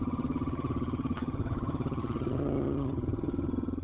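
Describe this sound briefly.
Dirt bike engine running while riding a forest trail, heard from a camera on the bike.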